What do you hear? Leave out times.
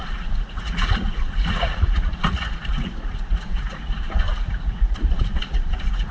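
Wind and water noise aboard a small outrigger boat at sea, over a steady low rumble.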